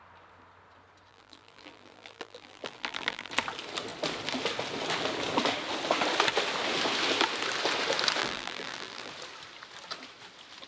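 The cut-off top of a dead conifer falling through neighbouring trees: a long run of crackling and snapping branches that builds from about one and a half seconds in, is loudest in the middle and dies away near the end.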